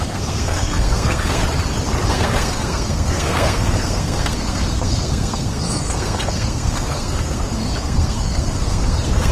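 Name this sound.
bird call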